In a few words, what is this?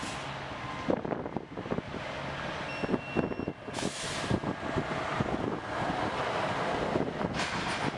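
crane engine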